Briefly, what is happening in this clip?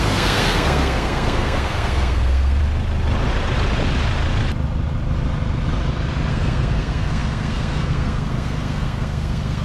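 A four-wheel-drive vehicle's engine running while driving, its pitch rising and falling as the revs change.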